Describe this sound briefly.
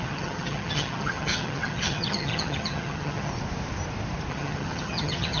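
Steady wind noise on the microphone.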